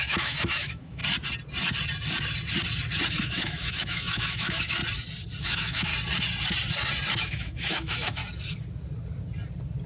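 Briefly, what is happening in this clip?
A metal digging bar jabbed again and again into dry, packed soil at the bottom of a deep hole, each stroke a sharp crunching hit.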